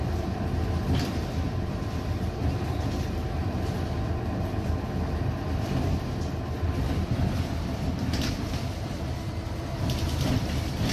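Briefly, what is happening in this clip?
Mercedes-Benz Citaro single-deck bus heard from inside the cabin.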